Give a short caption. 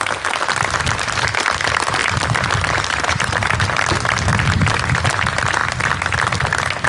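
Audience applause.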